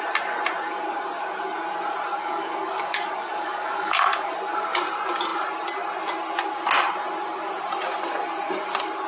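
A few scattered sharp clicks and taps from a hot glue gun being worked over a circuit board, the loudest about four and seven seconds in, over a faint steady hum.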